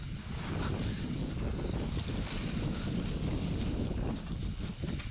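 Strong wind buffeting the microphone: a loud, steady, rough rumble with fluttering gusts.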